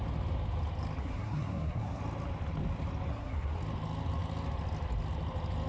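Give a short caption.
Car engines idling close by as a steady low rumble, the engine note wavering a little.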